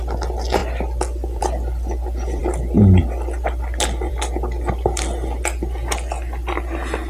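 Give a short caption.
A man chewing a mouthful of cheddar-and-beer bratwurst in a bun, with a steady run of wet smacks and small clicks of the mouth.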